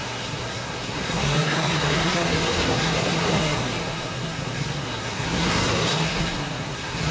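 Ford 4.6 V8 engine of a 2004 F-150 revving up and easing off in swells, with the 4R75W automatic transmission held in Drive. It is being run for a forward clutch pressure test in which the pressure keeps falling away in Drive.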